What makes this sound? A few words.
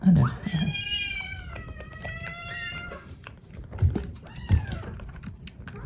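kitten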